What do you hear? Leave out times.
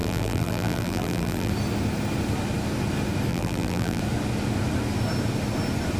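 Cummins ISL9 diesel engine of a 2011 NABI 40-SFW transit bus, heard from on board.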